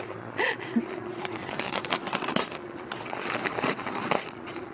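Paper mailing bag crinkling and tearing as a husky noses and rips into it: an uneven run of rustles and crackles.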